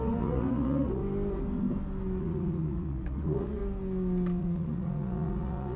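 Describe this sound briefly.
C8 Corvette Z06's flat-plane-crank V8 under way.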